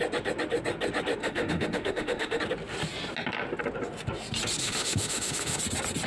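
Rapid back-and-forth scribbling of a pencil on paper, about ten strokes a second. A short louder scrape comes about three and a half seconds in, then steadier, faster rubbing.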